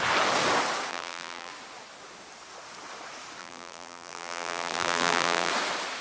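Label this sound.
ocean waves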